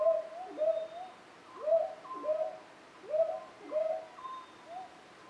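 Northern boobook (brown hawk-owl) giving its two-note 'hoo-hoo' call, each note swooping up and then held, about four pairs a second and a half apart. The pairs come at different loudnesses; the quieter calls are the real owl's, answering louder played-back calls.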